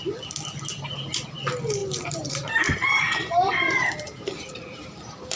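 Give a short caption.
Crackling and crunching as crispy fried food is torn apart by hand and bitten, with many sharp cracks.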